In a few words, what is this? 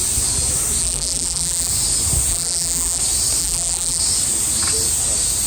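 cicadas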